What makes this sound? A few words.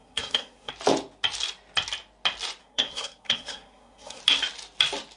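rolling pin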